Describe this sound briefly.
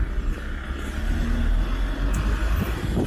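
Street traffic: a car going by close.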